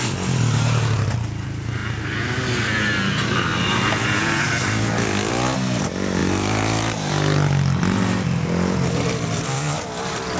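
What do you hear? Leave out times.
Dirt bike engine revving up and down as it is ridden, its pitch rising and falling again and again.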